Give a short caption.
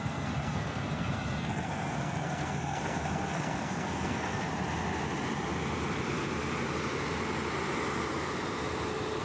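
Marksan Mudmaster rice combine harvester running steadily as it cuts and threshes standing paddy, with a continuous engine and machinery drone.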